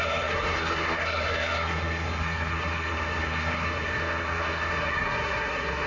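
Fire engine's two-tone siren alternating between a low and a high note about every two-thirds of a second, cutting off about one and a half seconds in. A steady low engine rumble with a broad hiss carries on after it.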